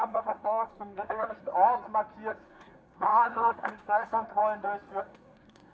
preparation for demonstration, a speaker announces some requirements and program details.
(Sony PCM D50)